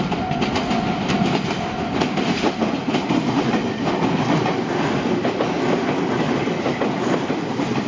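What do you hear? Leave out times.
Red Meitetsu electric train passing close by over a level crossing.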